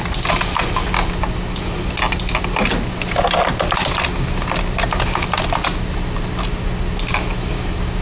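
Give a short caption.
Typing on a computer keyboard in irregular bursts of keystrokes, some runs fast and dense, over a steady low hum.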